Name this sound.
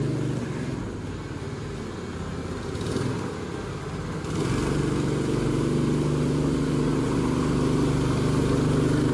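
engine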